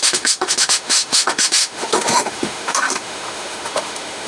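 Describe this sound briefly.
Hands setting porcelain floor tiles and pushing plastic tile spacers into the joints.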